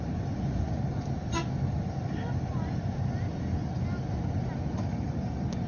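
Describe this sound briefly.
Steady engine and road noise of a moving vehicle, heard from inside the cabin.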